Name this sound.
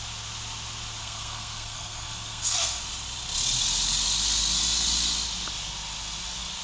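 garbage truck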